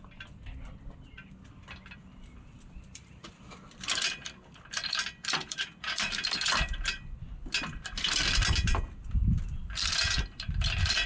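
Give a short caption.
Metal clicks and clinks with a short ringing note as the steel boom of a red 2-ton engine hoist is handled. After a break, a steel lifting chain rattles and clanks against a truck axle as it is wrapped on.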